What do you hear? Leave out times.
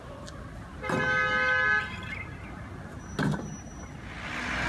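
Road traffic.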